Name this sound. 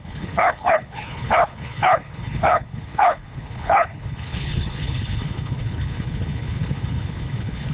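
dog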